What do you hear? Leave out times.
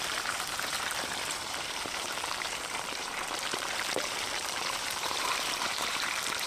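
Whole fish and banana blossom frying in hot oil in a pan over a wood fire: a steady crackling sizzle with an occasional sharp click.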